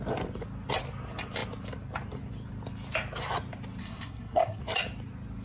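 Scattered metallic clicks and clinks of a ratchet and socket working the rear bolt of a 1969 Pontiac Firebird's hood hinge as it is loosened, at irregular intervals, the sharpest about half a second in and near the end, over a steady low hum.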